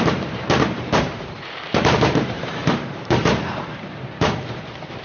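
Fireworks bangs: a rapid, irregular run of about a dozen sharp cracks over several seconds.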